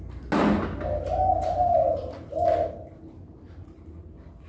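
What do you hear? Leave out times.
A dove cooing.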